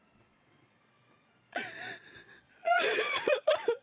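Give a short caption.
A person crying.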